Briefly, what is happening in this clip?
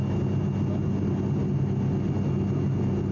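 Steady cabin drone of an ATR 42-600 turboprop airliner in flight, heard from a window seat beside the propeller. A deep, even hum of propeller and engine tones sits over a constant rush of air noise.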